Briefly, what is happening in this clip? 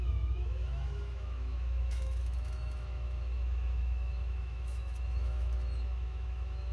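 An engine running steadily with a low rumble.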